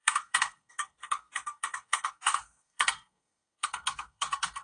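Typing on a computer keyboard: a quick, irregular run of keystrokes, with a short pause a little after three seconds in.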